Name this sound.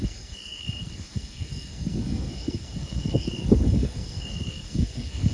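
cricket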